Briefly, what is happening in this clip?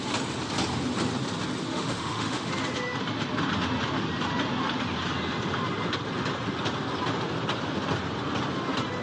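Children's amusement-ride mini train running around its small track, its wheels clattering steadily over the rail joints.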